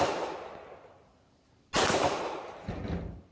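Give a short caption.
Slow aimed fire from a 9mm pistol.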